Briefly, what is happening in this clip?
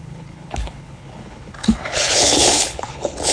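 Pop Mie instant cup noodles being slurped and chewed close to the microphone, with a few short slurps.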